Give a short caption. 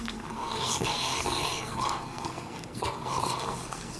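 Close, fairly quiet eating sounds of people eating ice cream: chewing and mouth smacks, with many small scattered clicks from wooden spoons and paper cups.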